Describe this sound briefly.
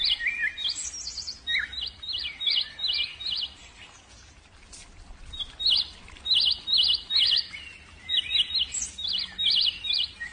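Songbirds chirping in quick runs of high notes, mixed with short slurred whistles, with two brief lulls.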